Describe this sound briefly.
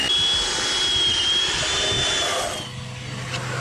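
SDS hammer drill with a 12 mm bit drilling pilot holes into a concrete footing: a loud, high whine over the hammering rattle, its pitch stepping a few times.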